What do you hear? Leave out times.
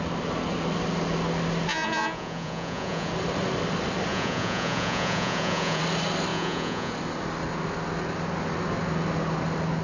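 A rail ballast spreader's engine running as it rolls past.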